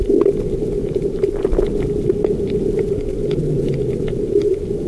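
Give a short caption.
Muffled underwater sound picked up by a camera below the surface while snorkelling: a steady low water rumble with scattered clicks and crackles.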